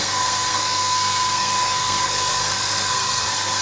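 Steady machine whir with a thin, high steady tone running under it, like a small motor or fan; a single short click near the end.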